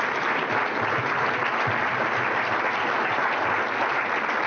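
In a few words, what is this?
applause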